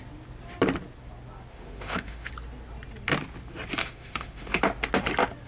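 Cordless drill battery pack and charger handled out of a hard plastic carry case and set down on a wooden table: scattered light knocks and clatters, with a quick run of them near the end.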